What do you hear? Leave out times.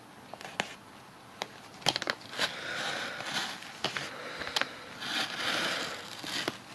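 Plastic mailing envelope crinkling as it is handled and cut open with a box cutter, in several bursts of rustling with scattered sharp clicks.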